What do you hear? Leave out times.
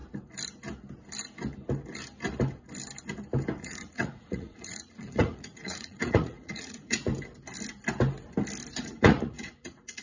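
Hand ratchet wrench clicking as bolts are run in and tightened.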